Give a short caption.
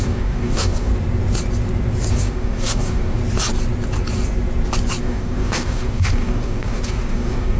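Stack of Panini Classics football cards being flicked through by hand, card after card slid from front to back with quick light clicks and rustles, a few sharper snaps among them. A low steady hum runs underneath.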